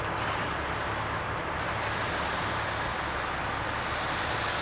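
Dump truck engine running while gravel base rock pours from its raised bed in a steady rushing hiss over the engine's low hum. A short high squeak comes about one and a half seconds in and again more faintly later.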